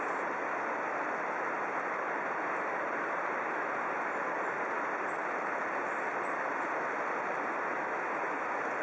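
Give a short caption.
Steady, unbroken rushing of tall waterfalls plunging down a gorge's cliff faces, at an even level throughout.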